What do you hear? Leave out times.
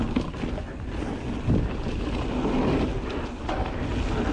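Wind buffeting a GoPro action camera's microphone during a fast mountain-bike descent, over a steady rumble of tyres rolling on a dirt trail.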